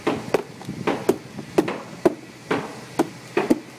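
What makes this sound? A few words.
hammer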